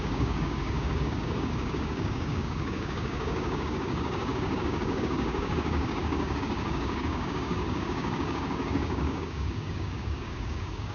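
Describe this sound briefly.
WashTec SoftCare² Pro rollover car wash running its shampoo wash, with SofTecs² foam brushes turning and water spraying in a steady wash noise.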